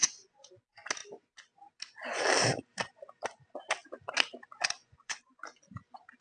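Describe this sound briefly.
A person eating roti with chicken curry by hand: wet chewing and lip-smacking heard as many short clicks and smacks.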